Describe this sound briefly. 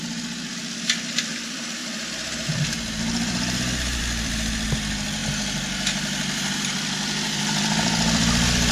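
UAZ Hunter off-roader's engine labouring under throttle as it pushes through a muddy rut past the listener and pulls away.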